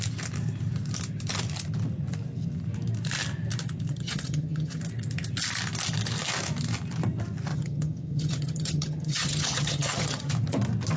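Foil wrapper of a Topps trading-card pack crinkling and tearing as it is opened by hand, in irregular crackles that are loudest about five and a half and nine and a half seconds in.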